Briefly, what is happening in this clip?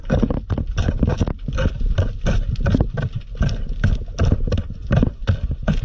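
Underwater working noise: a dense, irregular run of clicks and knocks over a low rumble, as a diver's hooked tool and gloved hands scrape sea urchins off rock and drop them into a mesh bag.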